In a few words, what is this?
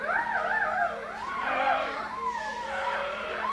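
human voice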